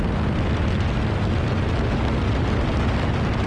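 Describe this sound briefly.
Crossle 32F Formula Ford's 1600 cc Ford Kent four-cylinder engine under full throttle.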